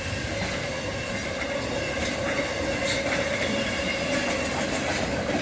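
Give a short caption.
A CSX freight train rolling past, a steady loud rumble of wheels on rail with scattered clicks and a steady whining tone over it, unchanged throughout.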